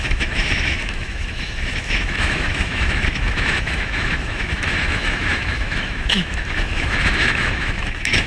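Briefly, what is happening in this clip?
Mountain bike riding down a stony gravel track: steady tyre noise over loose stones with rattling and a few sharp knocks, and wind rumbling on the microphone.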